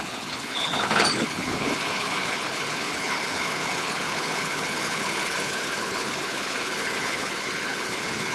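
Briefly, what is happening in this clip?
The 1998 GMC 3500 tow truck's 7.4-litre V8 idling steadily.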